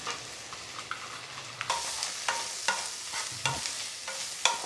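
Wooden spatula stirring shredded cabbage and onions in a kadai of hot oil, over a soft steady sizzle of the vegetables frying. Irregular knocks and scrapes of the spatula against the pan come more often from about two seconds in.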